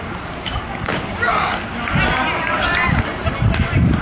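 A single sharp smack about a second in as the pitched baseball is struck or caught at the plate, followed by several spectators and players calling out at once.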